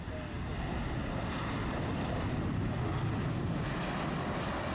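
Airbus A320's jet engines in reverse thrust during the landing rollout: a loud rushing roar that swells over about the first second, holds, and starts to fade near the end.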